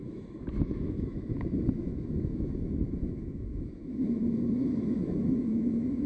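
Wind buffeting the microphone, a loud steady low rumble, with a few faint ticks; from about three and a half seconds in, a wavering low hum rides on top of it.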